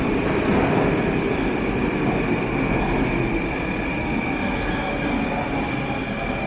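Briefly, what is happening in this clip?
Metro train running into the station: a steady rumble of wheels and motors with a thin whine that falls slowly in pitch as the train slows.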